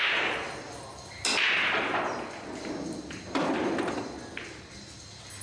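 Four loud knocks, each trailing off in a rattling, echoing tail: two close together at the start, one about 1 seconds in and one about 3 seconds in.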